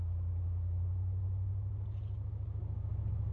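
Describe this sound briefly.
Chevrolet Silverado plow truck running with a steady low rumble, its pitch dipping and climbing again a few times as the truck changes speed. A few faint ticks sound now and then.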